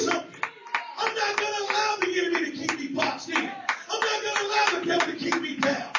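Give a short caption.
A man singing into a microphone in long, drawn-out notes, over hands clapping a steady beat throughout.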